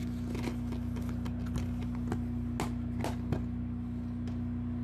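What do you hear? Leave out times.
Plastic DVD case being handled, opened and closed.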